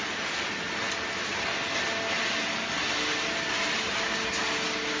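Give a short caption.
Horizontal hydraulic baling press running: a steady, loud mechanical noise of its motor and hydraulic power unit.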